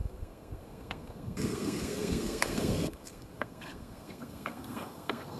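Wind buffeting the microphone outdoors, a steady low rumble with scattered light clicks. About one and a half seconds in, a rush of hiss swells for about a second and a half, then cuts off.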